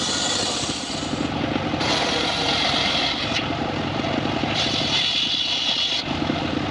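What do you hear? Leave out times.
Engine-driven homemade circular saw running steadily as its large blade rips teak logs lengthwise. A loud cutting hiss rises over the engine with each pass of the wood and drops back between cuts, several times over.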